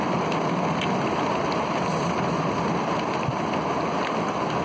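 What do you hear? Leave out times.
Heavy rain falling steadily.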